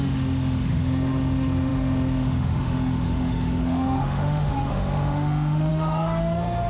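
Race car engine heard from inside the cabin on a fast lap: held at steady revs at first, then climbing in pitch under acceleration, with a brief dip near the end as it shifts up.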